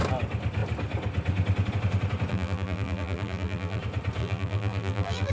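Small engine of an auto-rickshaw running with a steady, rapid low throb, heard from inside the open cabin.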